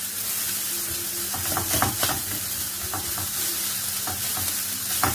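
Chopped leek, onion and sausage sizzling in olive oil in a frying pan, stirred with a wooden spoon that taps and scrapes against the pan now and then.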